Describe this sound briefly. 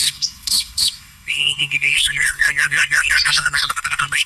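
White-rumped shama singing.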